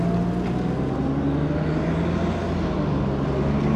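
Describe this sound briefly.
Military vehicles driving by with engines running.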